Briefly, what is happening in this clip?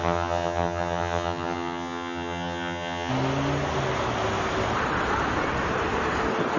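Steady road-traffic noise.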